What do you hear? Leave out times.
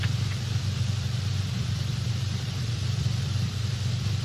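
Steady low hum with hiss: the background noise of an early-1930s optical film soundtrack.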